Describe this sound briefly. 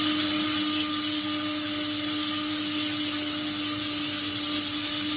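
Electric blade spice grinder running at a steady whine as it grinds red chili powder fine.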